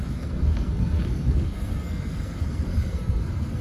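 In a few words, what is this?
car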